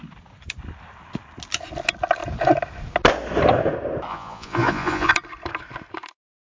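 Two shotgun shots at a flying pheasant, the first about three seconds in and the second, a little quieter, about two seconds later.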